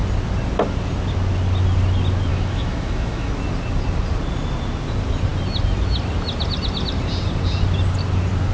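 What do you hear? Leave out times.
Songbirds chirping.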